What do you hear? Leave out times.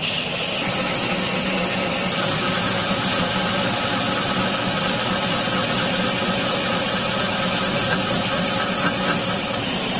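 Belt grinder running with a steel knife blade pressed against the moving abrasive belt: a steady, loud grinding hiss over the machine's hum.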